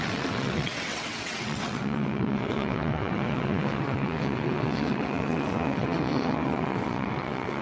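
Steady drone of a motor vehicle's engine running nearby, with a low hum coming through from about one and a half seconds in.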